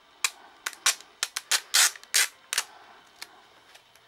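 Blue plastic Blu-ray keep case being handled: a run of about a dozen sharp plastic clicks and crackles, starting about half a second in and stopping about three seconds in.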